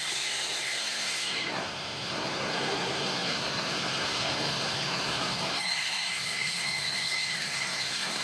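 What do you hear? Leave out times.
Elcon vertical panel saw cutting an OSB sheet.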